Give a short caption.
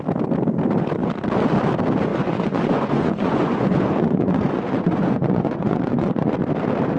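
Wind buffeting the microphone over the running engine of a motorcycle taxi as the bike rides through town.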